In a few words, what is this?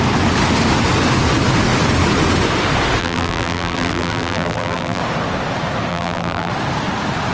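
stream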